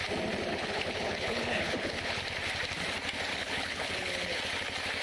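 Power tiller (two-wheeled walking tractor) engine running steadily with a fast, even pulse.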